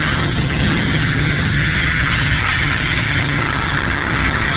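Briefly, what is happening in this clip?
Mountain bike descending a dirt trail at speed: steady wind noise on the microphone mixed with the rumble of the tyres rolling over the ground.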